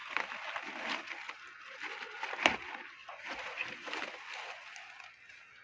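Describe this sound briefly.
Dry leaves and twigs rustling and crackling as hands work in leaf litter setting a stick-and-bamboo rat trap, with sharp snaps.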